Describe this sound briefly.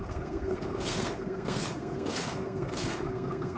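Stick (arc) welding tack welds on steel tubing.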